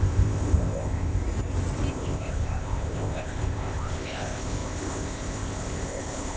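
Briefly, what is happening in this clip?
Steady low drone of a passenger ferry's engines heard on deck, with passengers' voices chattering over it.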